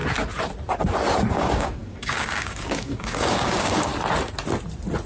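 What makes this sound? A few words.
packaging rustle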